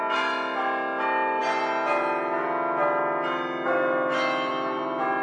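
Church bells pealing: bells struck about twice a second, each strike's tones ringing on and overlapping with the next.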